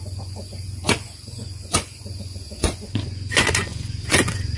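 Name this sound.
hand tool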